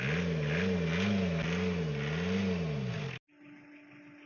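Tata Indica indirect-injection diesel engine running just after a head gasket replacement, its pitch rising and falling in slow swells about three times. About three and a half seconds in, the sound cuts off suddenly, and a quieter steady hum with a single steady tone follows.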